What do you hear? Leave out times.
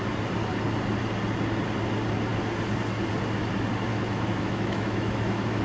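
Steady low hum under a constant hiss, with no distinct events.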